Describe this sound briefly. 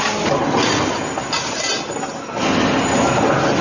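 Hydraulic press running.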